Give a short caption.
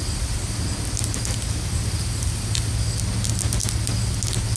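Scattered small, sharp clicks and crackles.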